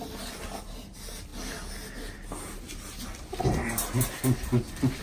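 Tug-of-war with a towel between a man's teeth and three golden retrievers: scuffling and rubbing, then, a little over halfway through, a quick run of five or six short, muffled grunts.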